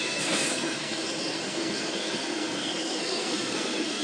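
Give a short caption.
Empty freight flatcars rolling past on the rails: a steady rumble and rattle of steel wheels on track, with faint high squealing from the wheels.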